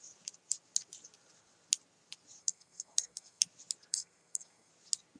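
Metal knitting needles clicking against each other as stitches are knit by hand, a few irregular light clicks a second.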